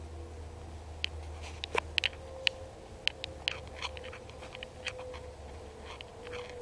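Irregular sharp clicks and ticks, starting about a second in, over a steady low hum and a faint steady tone.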